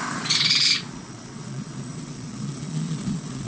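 Television programme sound heard through the set's speaker in a room: a low steady hum with a short, loud, bright burst about half a second in.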